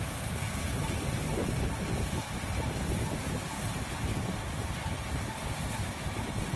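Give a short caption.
Claas combine harvester running as it harvests, its engine and threshing machinery giving a steady drone.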